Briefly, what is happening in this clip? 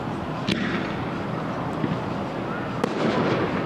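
Aerial firework shells bursting.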